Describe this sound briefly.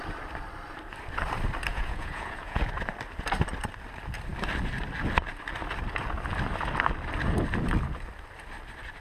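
Mountain bike riding down a dry dirt singletrack: tyres running over dirt and stones, with many quick rattles and knocks from the bike over bumps, and wind buffeting the camera microphone.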